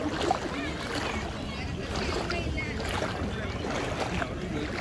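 Indistinct chatter of several people's voices over a steady low noise of wind and lapping water.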